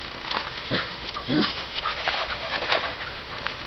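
A dog making several faint, short sounds a second or so apart, the loudest about one and a half seconds in.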